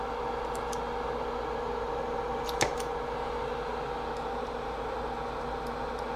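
Bench fume extractor fan running with a steady hum. A single light tap is heard about two and a half seconds in.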